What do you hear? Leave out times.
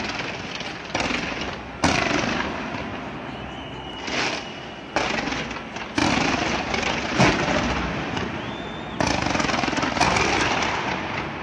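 Fireworks display.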